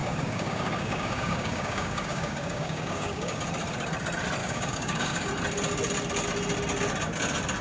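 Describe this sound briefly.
Steady vehicle engine noise on a crowded street, with many voices talking over it.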